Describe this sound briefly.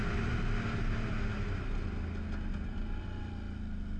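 ATV engine accelerating hard from a standstill.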